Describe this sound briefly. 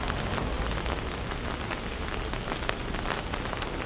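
Steady rain falling and pattering on surfaces, heard as an even hiss with countless small drop ticks.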